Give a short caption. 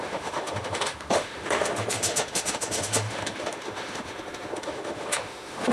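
Socket ratchet clicking rapidly as a 10 mm bolt is backed out of a golf cart seat back's plastic cap, with further bursts of ratchet ticks. Later come a scrape and a sharp knock as the loosened parts are handled on the bench.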